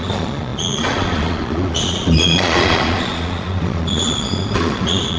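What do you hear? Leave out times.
Squash rally: a string of sharp hits as rackets strike the ball and it smacks off the walls, each ringing briefly in the enclosed court. Short high-pitched squeaks of shoes on the wooden floor come between the hits.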